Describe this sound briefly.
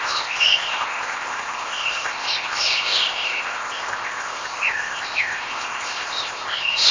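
A stream flowing steadily.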